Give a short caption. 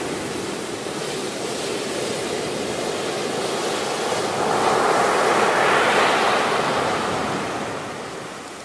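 Ocean surf breaking on a beach: a continuous rushing wash that swells and fades as each wave comes in.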